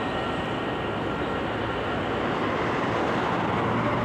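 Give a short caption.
MÁV M44 diesel-electric shunting locomotive running, a steady dense rumble.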